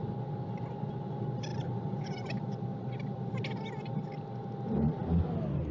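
Car driving, its engine and road noise steady underneath. Over it is a long, steady high-pitched tone that slides up in pitch at its start, holds, then slides down and stops about five seconds in.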